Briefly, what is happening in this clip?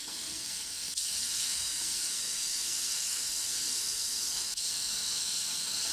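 Hot grilled camel-meat shashlik sizzling: a steady high hiss that steps up and down abruptly a few times.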